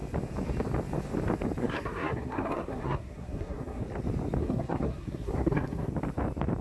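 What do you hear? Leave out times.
Wind buffeting the microphone on the open deck of a motor yacht under way: a loud, uneven rumble with irregular gusts throughout.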